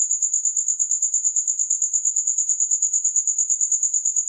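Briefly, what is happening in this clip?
Crickets trilling: one continuous, steady, high-pitched chirr that pulses rapidly.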